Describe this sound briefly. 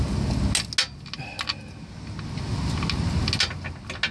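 Scattered light clicks and clinks of small metal parts and tools being handled against the transmission case.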